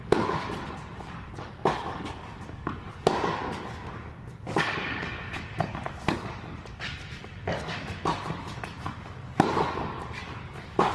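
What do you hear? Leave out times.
Tennis rally on an indoor hard court.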